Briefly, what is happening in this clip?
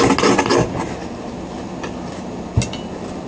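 Kitchen-knife blade scraping and clicking against the shell of a large pearl oyster as it is worked into the gap to pry the shell open.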